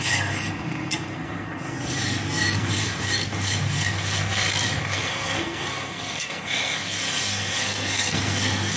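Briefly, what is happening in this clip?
Wood being cut on a spinning lathe: a turning tool scraping and rasping against the rotating workpiece in several long passes, with short pauses between them.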